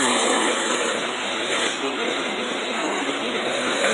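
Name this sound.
ocean waves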